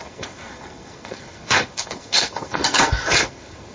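Paper planner and stickers being handled: a quick run of short clicks and rustles starting a little under two seconds in, the first one the loudest.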